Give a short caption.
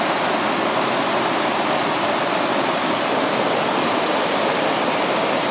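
Falls of Dochart, a rocky river cascade, with water rushing steadily over the rocks in an even, unbroken noise.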